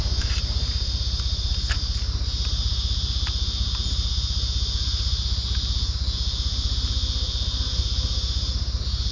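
Steady chorus of insects, a continuous high-pitched buzzing, over a low rumble, with a couple of faint clicks near the end.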